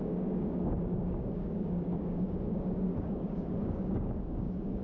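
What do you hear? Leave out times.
Wind rumbling steadily on the microphone over a constant low hum.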